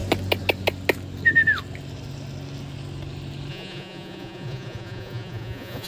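A quick run of five sharp clicks, then a short squeak that falls in pitch. The low hum of a vehicle that has just passed fades under them.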